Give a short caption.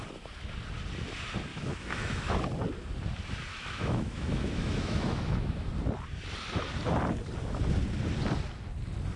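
Wind buffeting a helmet camera's microphone with a heavy low rumble, as skis hiss and scrape over wind-crusted snow in irregular swooshes through the turns.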